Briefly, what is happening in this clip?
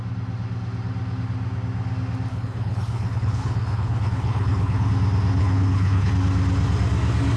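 Diesel freight locomotive hauling a loaded train.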